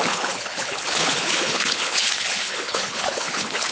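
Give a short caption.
River current rushing and splashing around an inflatable canoe paddled upstream through a narrow, fast stretch, with small splashes and knocks from paddle strokes.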